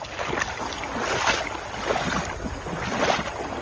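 Creek water sloshing and splashing in uneven surges about once a second as someone moves upstream through it.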